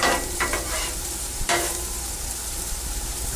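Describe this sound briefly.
Sliced onions sautéing and sizzling on a Blackstone steel flat-top griddle while a metal spatula scrapes and taps the plate, some strikes ringing briefly.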